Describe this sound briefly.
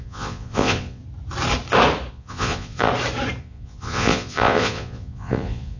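Chef's knife slicing peeled ginger finely on a chopping board.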